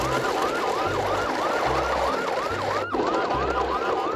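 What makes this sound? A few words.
siren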